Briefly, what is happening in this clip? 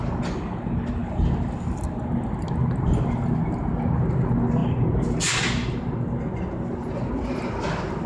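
Amtrak passenger train pulling slowly into a station platform: a steady low rumble and hum.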